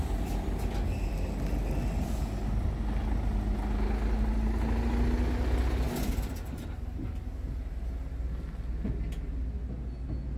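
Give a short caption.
Scania R tractor unit's diesel engine idling with a steady low rumble, with short hisses of compressed air at intervals.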